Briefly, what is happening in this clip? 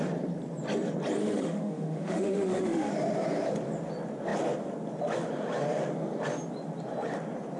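Electric RC monster truck driven in snow.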